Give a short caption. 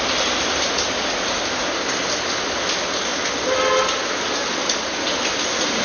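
Steady rain falling on wet stone paving and puddles.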